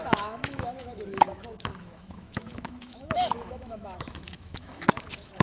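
Tennis balls being struck by rackets and bouncing on a court: sharp, irregularly spaced knocks, with voices calling out between the shots.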